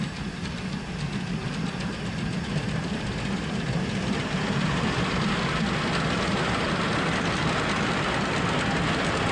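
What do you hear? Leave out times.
Narrow-gauge steam locomotive and its carriages approaching along the track, the running and wheel noise growing steadily louder.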